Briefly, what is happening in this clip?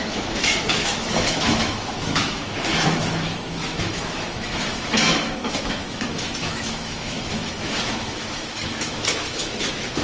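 Mine cart rolling on a rail track: a steady rumble of steel wheels on rail with irregular clacks and knocks.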